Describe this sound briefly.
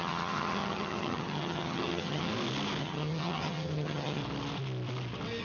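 Several demolition derby cars' engines revving hard, their pitch rising and falling again and again as the cars reverse and charge. Now and then a sharp crash sounds as cars ram each other.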